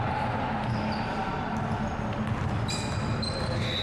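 Indoor ball game on a hard court: a ball bouncing and players moving about, with a few short high squeaks.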